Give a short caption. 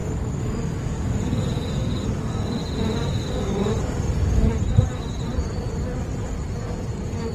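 Western honeybees buzzing in a dense, continuous hum as a mass of them balls up around a hornet at the hive entrance.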